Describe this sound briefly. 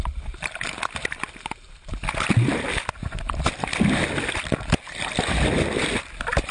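Water splashing and sloshing close to the microphone in irregular surges.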